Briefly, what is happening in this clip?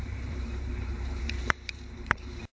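A steady low rumble.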